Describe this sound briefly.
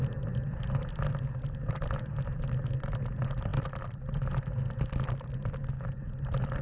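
Mountain bike riding fast down a rough gravel trail: a constant loud rumble of tyres and wind on the handlebar-mounted camera, broken by frequent rattles and knocks as the bike clatters over stones.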